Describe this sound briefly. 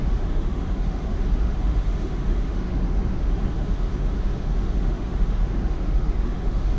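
A car driving, heard from inside the cabin: a steady low rumble of engine and tyres on wet pavement, unchanging throughout.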